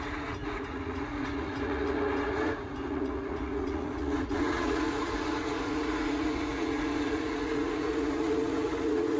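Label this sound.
steam whistle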